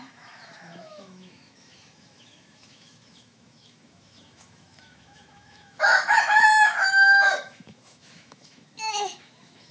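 A rooster crowing once, loud, for about a second and a half, about two-thirds of the way through, with a shorter falling call shortly after.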